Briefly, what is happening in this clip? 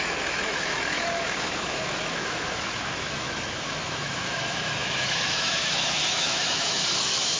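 Diesel coach engines labouring through a hill bend.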